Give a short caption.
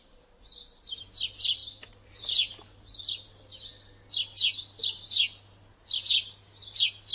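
Small bird chirping in quick, repeated short chirps, each one falling in pitch, with a few brief pauses, over a steady low hum.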